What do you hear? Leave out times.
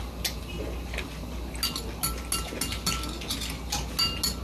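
Metal chopsticks clicking against a ceramic bowl in quick clusters while picking up food, with chewing between.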